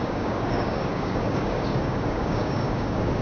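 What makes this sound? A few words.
ambience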